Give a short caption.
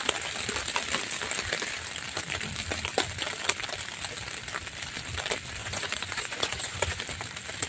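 Light rain falling on a camping tarp overhead: a steady hiss with many small, irregular drop ticks throughout.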